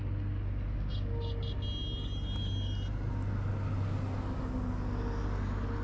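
Motorcycle riding at highway speed: wind noise on the microphone over a steady engine drone. A high-pitched tone sounds for about two seconds, starting about a second in.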